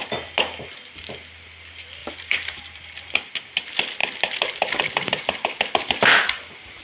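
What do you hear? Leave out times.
Quick irregular clicks and crackles of a papery wasp comb being picked apart to get at the pupae.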